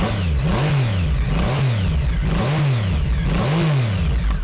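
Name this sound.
motorcycle engine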